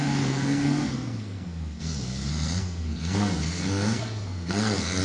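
Vehicle engine running close by, steady and low, its higher note dropping away about a second in.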